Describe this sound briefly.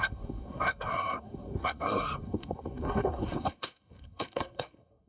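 Geese honking over and over, short clucking honks one after another, over steady wind noise.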